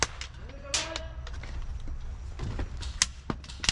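Airsoft BBs striking the wooden plank bunker: a string of irregular sharp knocks and clicks, the sign that the player hiding inside has been spotted and is under fire.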